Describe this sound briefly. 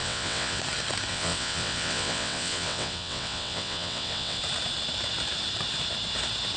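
Ground fountain firework spraying sparks: a steady hiss dotted with many small crackles.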